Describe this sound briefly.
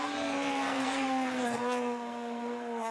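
Honda S2000's four-cylinder engine revving high as the car passes by.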